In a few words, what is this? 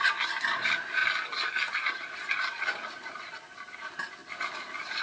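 whisk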